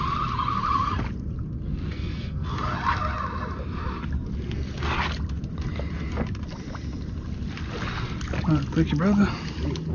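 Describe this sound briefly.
Spinning reel being cranked in spurts while bringing in a hooked flounder.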